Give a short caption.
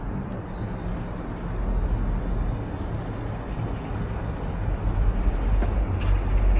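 A motor vehicle approaching on a street.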